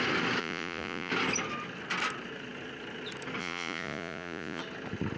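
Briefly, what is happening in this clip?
Steady, loud engine-like mechanical running noise.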